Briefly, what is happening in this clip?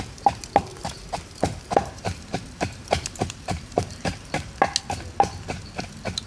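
Charcoal fire crackling.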